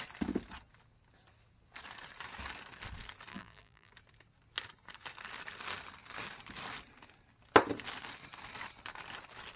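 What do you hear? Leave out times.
Thin plastic bag crinkling and rustling in stretches as it is handled and cut open with a utility knife.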